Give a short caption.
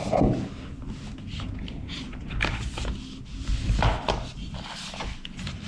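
Hands unpacking a smartphone's cardboard box: cardboard and paper inserts sliding and rustling, packaging crinkling, and scattered taps and knocks against the table.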